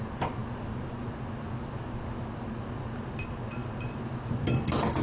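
A cat pawing at its white ceramic water dish, the dish clinking and knocking on the wooden floor: one tap about half a second in, a few faint clinks around three and a half seconds, then a cluster of louder knocks near the end.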